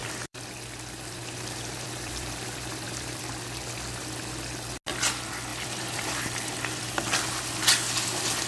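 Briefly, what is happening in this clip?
Mutton curry sizzling in its gravy in a cooking pot, with a steady low hum underneath.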